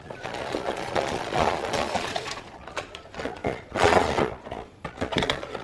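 A cardboard toy box being opened and the cellophane-wrapped contents handled: crinkling plastic and scraping cardboard, with louder rustles about four seconds in and again near the end.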